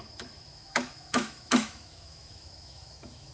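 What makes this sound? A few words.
hand tool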